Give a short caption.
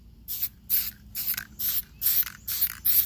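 Aerosol spray paint can sprayed in many short hissing bursts, in quick clusters.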